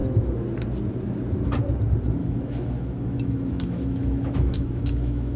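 Scattered faint clicks and ticks from hands wrapping a fur dubbing loop onto a streamer fly held in a fly-tying vise, over a low steady hum.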